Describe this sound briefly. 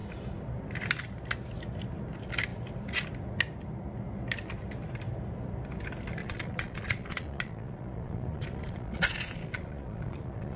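Sharp clicks and clacks of diecast metal model cars being handled: small opening parts snapping and metal cars knocking together.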